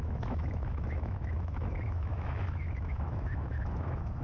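Wind buffeting the microphone in a heavy steady rumble, over the hoofbeats of a horse running on a dirt trail.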